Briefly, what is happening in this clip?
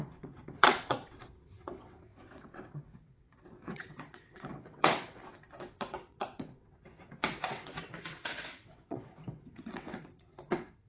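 Metal retaining clips being pried off a plastic car headlight housing with a flathead screwdriver: irregular small metallic clicks and snaps, short scrapes, and a few louder knocks as the housing is handled on a wooden table.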